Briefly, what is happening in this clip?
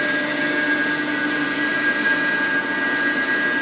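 C.R. Onsrud 148HD25 Extreme Duty CNC machining center's spindle and end mill milling a circular groove in 3-inch-thick friction stir welded aluminum extrusion: a steady machine hum with a cutting whine.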